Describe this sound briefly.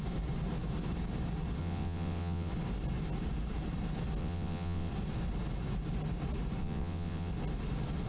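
Cabin noise of a Boeing 717 taxiing, its Rolls-Royce BR715 turbofans running at low thrust: a steady loud rumble with a thin, high, even whine above it.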